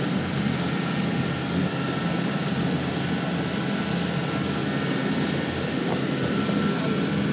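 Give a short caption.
Motorboat under way at speed: a steady engine drone over the rush of water along the hull and wind.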